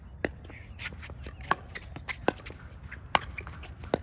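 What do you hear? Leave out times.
Pickleball paddles hitting a plastic pickleball back and forth in a long rally.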